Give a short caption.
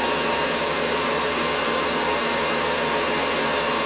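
Stand mixer running steadily at high speed, its whisk beating agar-syrup marshmallow mass in a metal bowl: the whipping stage of making zefir.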